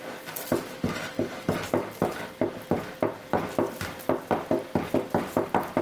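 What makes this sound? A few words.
baking dish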